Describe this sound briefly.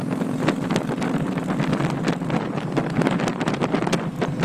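Touring motorcycle engine and exhaust while riding, the note stepping up and down as it speeds up and slows, with wind buffeting the microphone.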